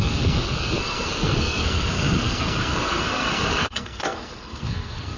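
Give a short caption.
Wind rushing over the microphone and mountain bike tyres rolling fast on asphalt.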